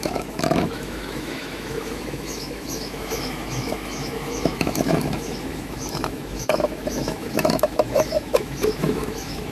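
Plastic pond pipe fittings and corrugated flexible hose being handled and pushed together, with scattered clicks, knocks and rustling. Behind it a regular series of short high chirps goes on, about two or three a second.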